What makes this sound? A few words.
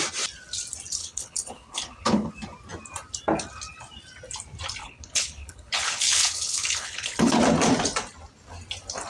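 water splashing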